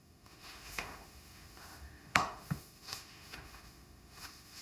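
Pages of a large softcover book being flipped through by hand: a series of paper slaps and rustles, the sharpest snap coming a little past two seconds in.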